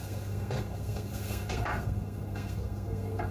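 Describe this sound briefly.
A metal spoon knocking and scraping against a bowl as soft white cheese is emptied onto a plate.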